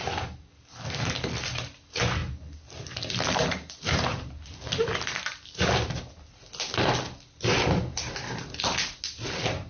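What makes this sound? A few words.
slime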